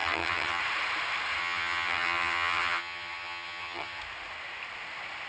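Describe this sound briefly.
Sea water lapping and sloshing around a kayak.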